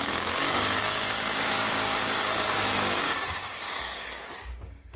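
SDS hammer drill with a 10 mm bit hammer-drilling into a wall, a loud steady racket that stops about three seconds in and winds down.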